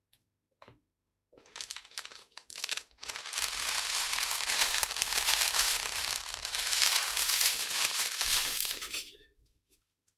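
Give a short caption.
Trading card pack wrapper being torn open and crinkled. A few light clicks come first.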